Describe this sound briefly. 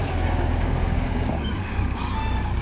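JCB 3DX backhoe loader's diesel engine running under load as the backhoe arm digs and lifts a bucket of earth.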